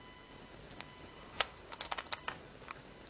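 Screw cap of a small glass hot-sauce bottle being twisted open: a sharp click about halfway through, then a quick run of small clicks.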